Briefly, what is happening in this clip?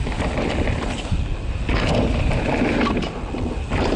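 Commencal Meta mountain bike ridden down a dry dirt trail: steady rolling tyre noise with chain and frame rattling over the rough ground, and wind on the camera microphone. Sharp knocks from bumps and landings come several times.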